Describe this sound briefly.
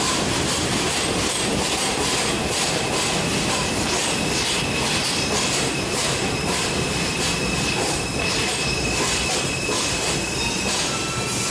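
R142 subway train pulling into a station and slowing to a stop: a steady rumble with rapid clicks of wheels over rail joints, and a faint high whine. The clicking thins out as the train stops.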